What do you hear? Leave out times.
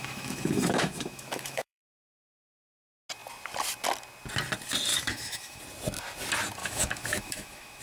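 Hands handling the plastic and metal suspension bogie parts of a 1/6-scale Sherman tank model: irregular clicks, light knocks, scrapes and rattles as wheels and arms are moved and set down, over a faint steady high tone.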